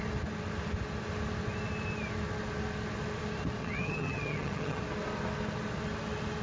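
Fireworks going off in a dense, steady stream of low rumbling bangs and crackles, with three short high whistles that rise and fall over it.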